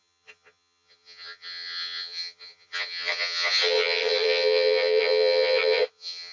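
Telephone call on speakerphone: a few clicks and line hiss, then the ringback tone plays loud and steady for about two seconds and stops abruptly, meaning the called number is ringing and has not yet been answered.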